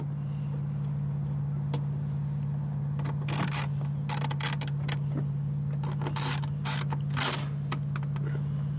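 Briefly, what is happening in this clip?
A ratcheting hand tool clicking in short rapid bursts, several times over, above a steady low hum.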